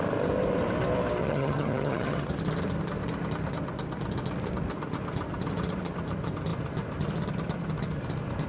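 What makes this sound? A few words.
scooter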